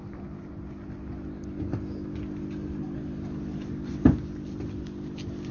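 An engine idling with a steady low hum, with one sharp knock about four seconds in and a few lighter clicks.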